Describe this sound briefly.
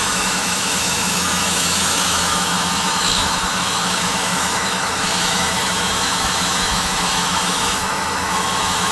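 Wood lathe running while a negative-rake round-nose scraper cuts the spinning basswood bowl.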